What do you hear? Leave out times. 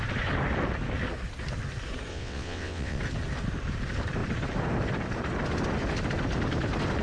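Wind rushing over the microphone at riding speed, with a mountain bike's knobby tyres rolling over a dirt trail, steady and loud with small irregular knocks from bumps.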